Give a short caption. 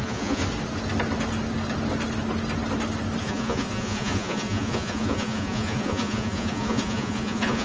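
Kugler-Womako Pro Punch automatic paper-punching machine running: a steady motor hum with a constant low drone and light, irregular clicking from the punching and feed mechanism.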